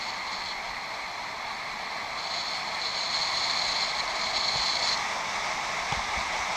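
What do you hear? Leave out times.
Bicycle riding over an off-road trail: a steady rush of tyre and wind noise, with a high thin buzz that cuts in and out several times.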